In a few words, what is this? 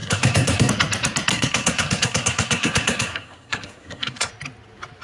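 ratchet wrench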